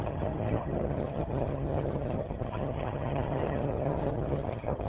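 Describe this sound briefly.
Side-by-side UTV driving along a dirt road: its engine running steadily under way over a constant rumble of tyres and road.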